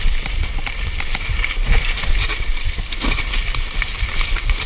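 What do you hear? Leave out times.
Mountain bike riding down a rocky dirt trail: tyres rumbling over stones and gravel and the bike rattling, with wind rushing over the chest-mounted camera's microphone.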